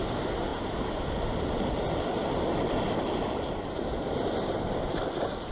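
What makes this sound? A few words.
ocean waves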